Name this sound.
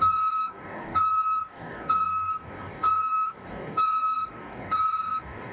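back-up alarm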